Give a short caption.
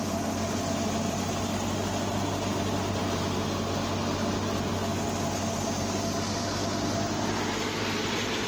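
Tractor engine running steadily under load, driving a wheat thresher through its power take-off shaft. A constant low engine hum sits under the dense, even noise of the threshing drum chewing through the fed-in wheat stalks.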